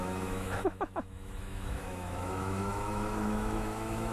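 Simson moped's two-stroke single-cylinder engine running under way; its pitch dips about two seconds in and then rises steadily as it accelerates.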